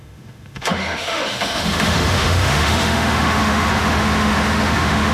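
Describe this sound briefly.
Diesel generator set's engine started from its DSE4520 controller.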